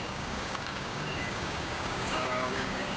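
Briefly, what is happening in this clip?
Steady road traffic noise from a busy city street, with a steady low hum under it.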